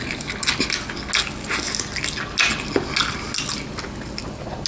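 A person chewing jerk chicken bitten off a drumstick, close to the microphone: irregular wet mouth clicks and smacks, one a little louder about two and a half seconds in.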